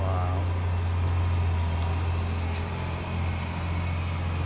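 Steady low hum under a hiss of background noise, with a brief voice-like call just after the start.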